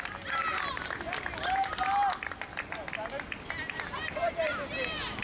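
Voices on a football pitch shouting and calling out during play, several short raised calls over the general noise of the game, with scattered short knocks.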